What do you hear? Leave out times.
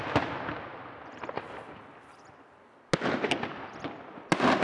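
Daytime fireworks display.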